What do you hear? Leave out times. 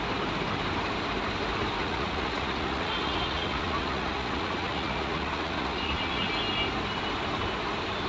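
Steady background noise with no breaks.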